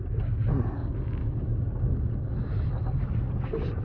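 A boat motor running steadily, with wind buffeting the microphone and a few faint clicks.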